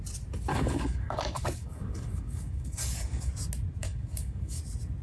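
Handling noise from a percussion massage gun and its plastic attachment heads: scattered light clicks, taps and rustles as a head is fitted onto the gun.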